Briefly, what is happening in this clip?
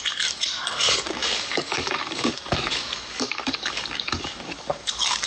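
A person chewing and biting small snails in their shells, with many sharp clicks and crunches in quick, uneven succession.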